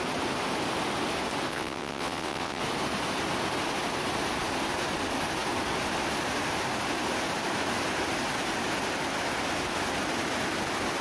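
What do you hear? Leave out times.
Swollen, muddy stream in flood rushing down its rocky channel: a steady, loud rush of fast water.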